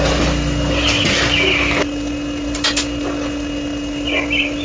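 A few light clicks and clinks of metal parts being handled, over a steady low hum, with a few faint high chirps.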